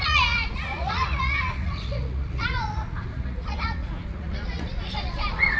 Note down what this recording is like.
Birdsong, in the Park, The weather is very hot, Children and the elderly, Binaural recordings